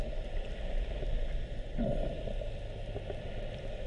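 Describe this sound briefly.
Muffled underwater sound picked up by a camera in a waterproof housing.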